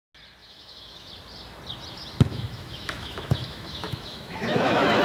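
Outdoor ambience with birds chirping, and a football struck with a sharp thud about two and a half seconds in, followed by a couple of lighter knocks. Near the end a loud rush of noise swells up for about a second and a half.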